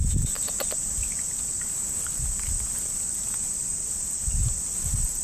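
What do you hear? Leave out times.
Insects chirring steadily on one high pitch in a swampy field.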